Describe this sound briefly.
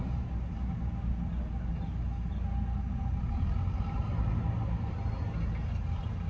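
Diesel engines of a JCB backhoe loader and farm tractors running steadily during earthmoving.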